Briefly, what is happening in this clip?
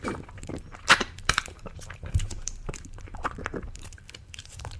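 Close-miked wet mouth sounds from sucking and licking a green apple candy: irregular smacks, clicks and slurps, some sharp and loud.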